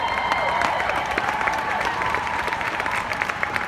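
Large audience clapping, with cheering voices held over the applause; it fades as speech resumes near the end.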